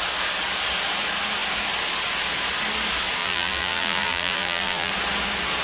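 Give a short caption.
Arena crowd cheering and applauding, a steady loud wash of noise.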